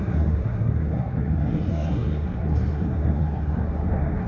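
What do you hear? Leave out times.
A steady low mechanical hum holding one pitch, over faint outdoor background noise.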